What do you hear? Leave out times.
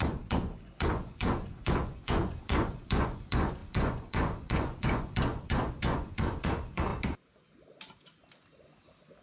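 Hammer driving nails into the wooden steps of a plank cabin.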